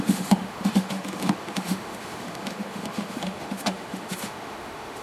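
Fingers handling a small die-cast toy monster truck as it is turned around, giving scattered light taps, clicks and scratchy rubbing, busiest in the first couple of seconds.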